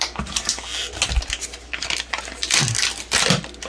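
Pokémon trading cards being handled and stacked on a playmat: irregular clicks, taps and short slides of card stock, louder in the second half.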